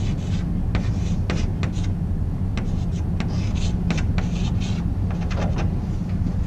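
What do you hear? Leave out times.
Chalk writing on a blackboard: short scratches and taps of chalk strokes in irregular runs, over a steady low hum.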